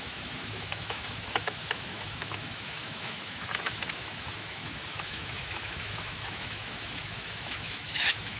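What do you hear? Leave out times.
Scattered light clicks and taps of screws being set and turned in with a long screwdriver on a motorcycle's plastic air filter cover, over a steady hiss.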